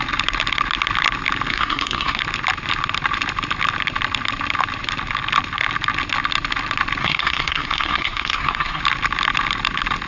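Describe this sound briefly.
Dirt bike running along a rough trail, heard through a helmet-mounted camera: a steady noisy drone of engine and wind, broken by constant clicks and knocks from the bumps.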